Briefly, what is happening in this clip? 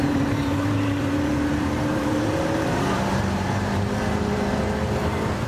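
Mercury 80 hp outboard motor running under throttle, pushing an aluminium jon boat onto its trailer.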